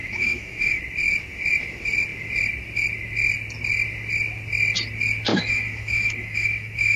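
Cricket chirping steadily at about two chirps a second over a low steady hum, with a single sharp click about five and a half seconds in.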